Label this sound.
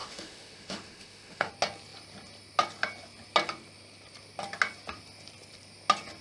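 stirring pot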